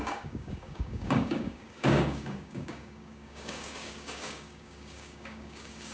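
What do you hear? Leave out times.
Several irregular knocks and bumps.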